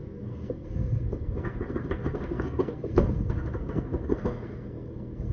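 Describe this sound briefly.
A large metal coin scraping the scratch-off coating from a paper lottery ticket, in irregular runs of short strokes with small clicks.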